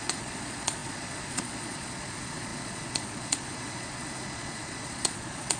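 Seven faint, sharp computer mouse clicks at irregular spacing, two of them in quick pairs, over low room tone.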